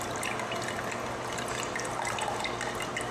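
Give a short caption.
Crane urinal flushed by its manual lever flush valve.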